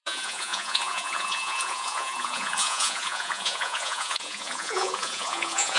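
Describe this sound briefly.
Fish curry boiling hard in a wide aluminium pan: a steady bubbling and popping.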